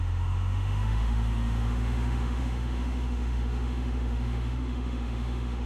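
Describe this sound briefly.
Perkins diesel engine of an old Massey Ferguson MF50E backhoe running steadily.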